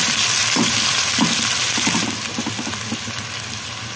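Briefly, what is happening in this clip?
Sliced onions sizzling in hot oil in a kadai, with a metal spatula scraping and tapping against the pan as they are stirred.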